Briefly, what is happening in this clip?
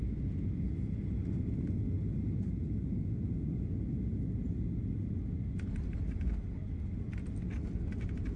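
Deep, steady cabin rumble of a Boeing 737-800 rolling down the runway after landing, heard from inside the cabin.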